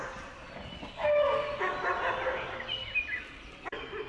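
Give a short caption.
Dogs barking in repeated bursts separated by quieter stretches.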